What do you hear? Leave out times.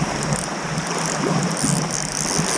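Small waves lapping at the shoreline.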